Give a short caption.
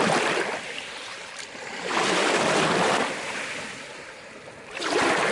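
Small sea waves lapping and breaking at the water's edge, washing over fine pebbles and shell grit.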